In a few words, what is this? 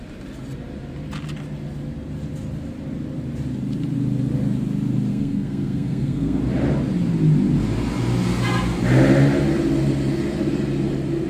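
engine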